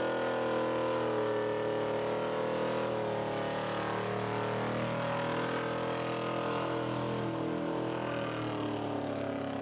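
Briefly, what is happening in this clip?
A muscle car's V8 engine held at high revs during a burnout, its pitch wavering up and down over a steady rush of noise.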